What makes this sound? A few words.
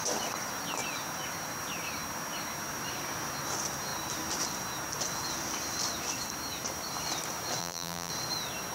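ambience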